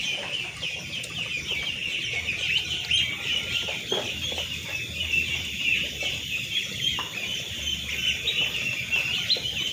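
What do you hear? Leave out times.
A flock of two-week-old ducklings peeping continuously, many high chirps overlapping.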